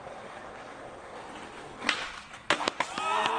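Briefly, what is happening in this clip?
Skateboard wheels rolling on concrete.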